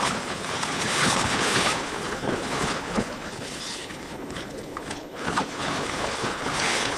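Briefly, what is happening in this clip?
Gazelle pop-up screen tent being set up: fabric rustling and swishing, with scattered sharp clicks and knocks from its frame.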